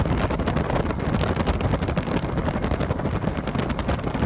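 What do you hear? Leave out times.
Gyrocopter in flight: a steady rush of engine and airflow noise with wind buffeting the microphone.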